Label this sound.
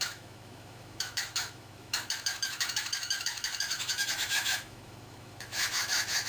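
scraping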